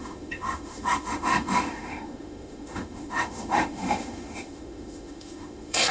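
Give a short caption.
A sharp knife scoring the skin of whole fish on a hard cutting board: quiet rasping strokes.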